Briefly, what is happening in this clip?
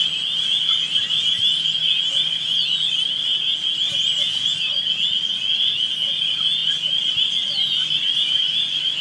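Spring peepers in full chorus: a dense, steady, high-pitched mass of peeps from many frogs at once, with the odd single rising peep standing out, the males' early-spring breeding call.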